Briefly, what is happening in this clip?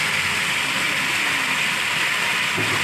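Potato slices frying in oil in a metal pot, a steady sizzle, as chopped fenugreek leaves are stirred in. A metal spoon knocks and scrapes against the pot a few times.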